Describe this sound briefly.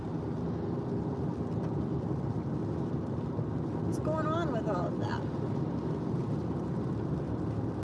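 Steady road and engine noise inside a moving car's cabin, a continuous low rumble.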